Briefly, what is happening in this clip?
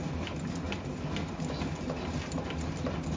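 Hand-cranked bat rolling machine turning, its rollers pressing a baseball bat as it passes through, giving a steady low rumble with dense crackling clicks.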